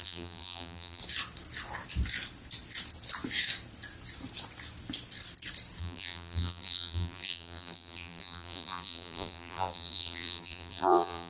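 Children chewing barbecue chicken drumsticks: faint, irregular clicks of biting and chewing.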